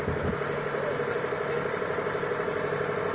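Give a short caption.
A motor vehicle engine running steadily at low revs.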